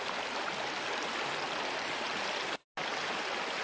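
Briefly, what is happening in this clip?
Shallow, rocky mountain stream rushing and splashing over stones in a steady, unbroken wash of water noise.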